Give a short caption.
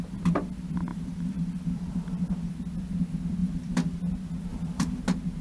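Wood fire crackling in a homemade stove made from a 20-pound propane tank: a handful of sharp, scattered pops over a steady low hum.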